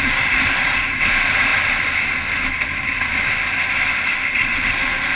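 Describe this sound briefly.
Motorcycle riding downhill on the open road: steady engine drone mixed with wind rushing past the bike-mounted camera.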